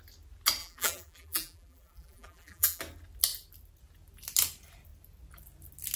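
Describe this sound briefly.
Fried crab shell cracking and snapping as it is pulled apart by hand, in irregular sharp cracks.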